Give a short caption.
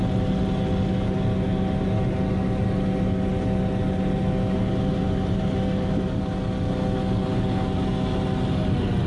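Hovercraft engines and fans heard from inside the passenger cabin: a loud, steady drone with a deep hum.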